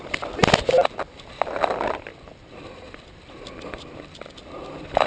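Paintball markers firing in the woods: a few sharp pops, the loudest two in quick succession about three-quarters of a second in, then single pops a little later and again near the end.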